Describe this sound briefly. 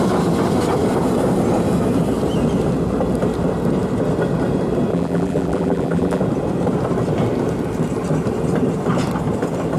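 Steam locomotive whistle blowing the grade-crossing signal: two long blasts, one short.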